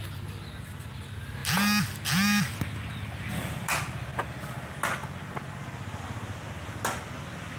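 An animal calling twice, two short calls each held on one pitch, about half a second apart, followed by a few sharp clicks over a low steady hum.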